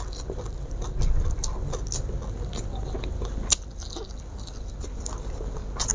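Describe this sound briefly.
A person chewing a mouthful of rice and raw leaves close to a clip-on microphone, with frequent wet mouth clicks and small crunches over a low steady hum.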